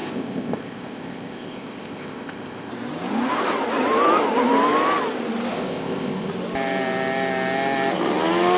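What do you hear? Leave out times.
Gas walk-behind lawn mower engine running.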